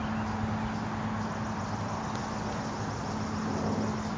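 Outdoor background: a steady low hum from a distant motor, with a few faint high chirps.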